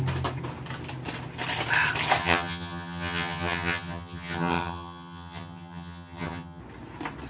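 Light clicks and rustles of eating and handling food and utensils at a table, over a low steady hum that stops about five and a half seconds in.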